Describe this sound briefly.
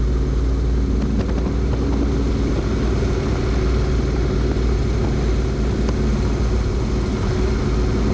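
Motorcycle engine running steadily at cruising speed, with wind and road noise rushing over the low-mounted camera.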